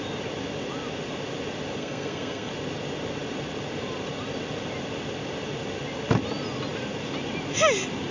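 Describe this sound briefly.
Steady running of an idling car heard from inside its cabin.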